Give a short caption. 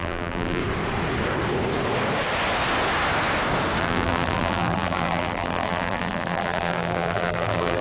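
Lockheed Martin F-22 Raptor taking off and climbing out in full afterburner, its twin Pratt & Whitney F119 turbofans giving a heavy jet roar.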